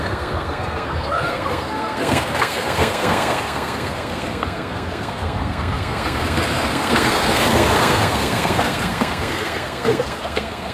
sainte croix, cavern, sea waves, beach
Close to the sea at a small avern on a hot and mellow windy summer day. The sounds of the waves and the visitors of the nearby beach.
international sound ambiences and topographic field recordings